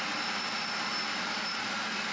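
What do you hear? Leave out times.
Electric food processor motor running steadily, whirling ricotta into a spreadable cheese while melted butter is added.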